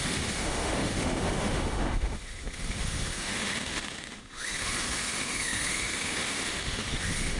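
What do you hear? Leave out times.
HSP radio-controlled car driving fast over asphalt, heard close up from on the car.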